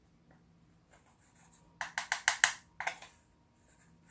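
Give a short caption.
Small plastic spoon scraping pressed pink makeup powder out of a compact's pan, against the nearly bare bottom of the pan.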